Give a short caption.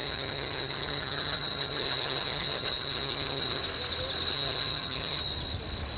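A solar-powered electric city bus running in street traffic.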